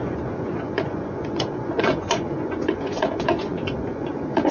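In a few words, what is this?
handling noise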